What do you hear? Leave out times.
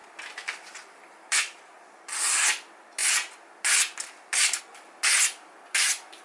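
A freshly sharpened D2-steel folding knife slicing through a sheet of paper in a paper-cutting test of the new edge. A few longer slicing strokes come first.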